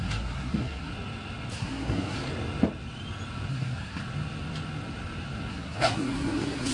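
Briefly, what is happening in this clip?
Steady workshop machine hum with scattered light clicks of metal tools on an aluminium engine casing.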